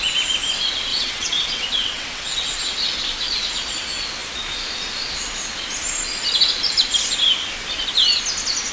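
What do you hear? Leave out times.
Many small birds chirping and twittering at once in a dense, unbroken chorus of quick high calls.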